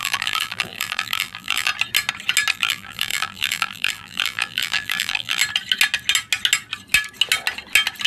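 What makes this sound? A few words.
spoon in glass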